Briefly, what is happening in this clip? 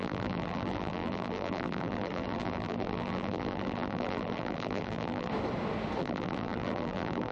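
KiHa 31 diesel railcar running along the line, heard from inside the passenger cabin. The steady noise of the wheels on the rails sits over a low, even drone from the diesel engine.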